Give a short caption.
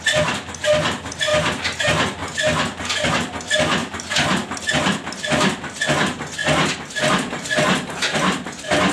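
Insaf Engineering Works (Daska) horizontal single-cylinder diesel engine running steadily.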